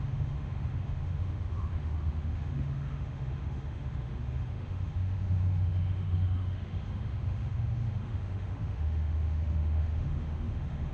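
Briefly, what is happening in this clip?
Outdoor ambience.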